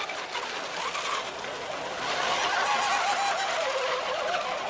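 Model racing hydroplanes running flat out, a high motor whine that wavers up and down in pitch over a steady hiss of propeller spray; the whine drops lower about two seconds in.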